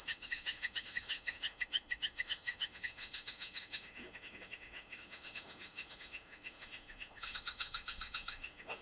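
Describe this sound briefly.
Insects calling in dense riverside vegetation.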